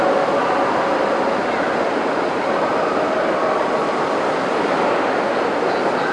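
Steady din of a crowded exhibition hall: many people talking at once, blending into an even murmur.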